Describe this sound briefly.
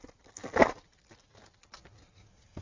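Foil wrapper of a jumbo baseball card pack being torn and handled: a few faint, short tearing and crinkling sounds.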